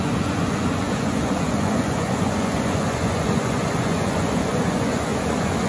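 Muddy floodwater rushing over a flooded low-water bridge, a loud, steady wash of churning rapids.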